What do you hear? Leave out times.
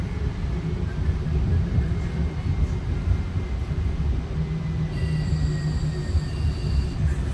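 TriMet MAX light rail train running on its track.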